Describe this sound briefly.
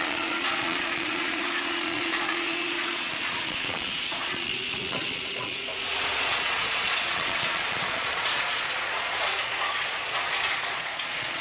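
Automatic hardware packing machine with ten vibratory feeders running: a steady, dense mechanical din with a low hum that comes and goes.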